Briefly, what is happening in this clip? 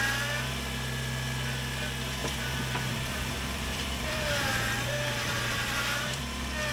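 Kubota BX23S compact tractor's three-cylinder diesel engine running steadily while its backhoe digs.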